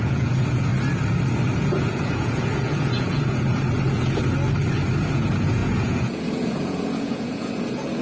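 A steady low mechanical hum that drops away suddenly about five and a half seconds in, with a few faint taps of a knife cutting on the table.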